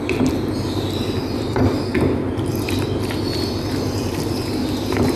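A few soft clicks and knocks of a utensil against a baking dish of pasta, over a steady low background hum.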